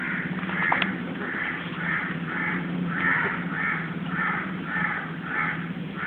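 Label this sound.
parakeet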